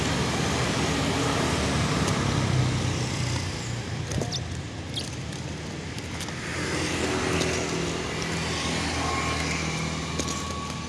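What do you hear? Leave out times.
Steady low rumble of road traffic that swells and eases, with a few faint, very brief high ticks over it.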